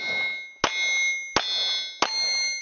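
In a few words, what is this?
pistol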